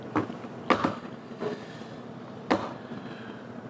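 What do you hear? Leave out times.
Courtroom room tone, a steady low hum, broken by about four short knocks and clicks of handling noise.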